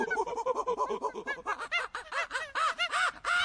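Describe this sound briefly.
A chorus of many animals calling at once.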